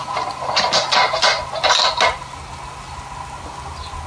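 Stainless-steel end-cap compression tool being released and lifted off the end of a membrane pressure vessel: a handful of light metal clicks and scrapes over the first two seconds or so.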